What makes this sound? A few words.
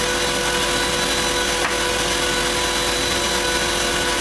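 table saw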